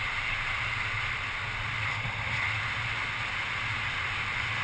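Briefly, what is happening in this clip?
Wind rushing over a handlebar-mounted GoPro HD as a mountain bike descends a paved road at speed.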